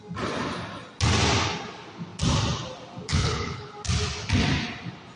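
Basketball bouncing on a hard floor, about seven or eight bounces at uneven spacing, roughly one a second. Each bounce echoes in a small, hard-walled room.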